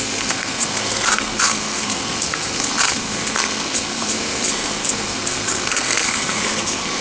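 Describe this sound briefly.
Rat terrier licking and biting at a frozen watermelon puree popsicle on a stick: irregular short wet smacks and crunchy bites.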